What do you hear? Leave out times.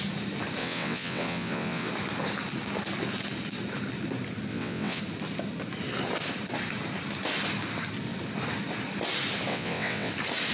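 Small open campfire of sticks and dry leaves crackling, with irregular sharp snaps and pops over a steady hiss.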